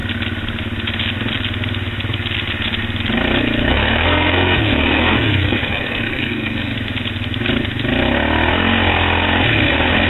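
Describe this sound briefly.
Quad bike (ATV) engine heard from on board, revving up and down in repeated surges as it is ridden over a dirt track.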